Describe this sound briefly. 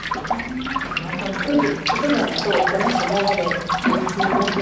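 Shrine spring water gurgling and splashing, a busy, uneven run of bubbling and spattering.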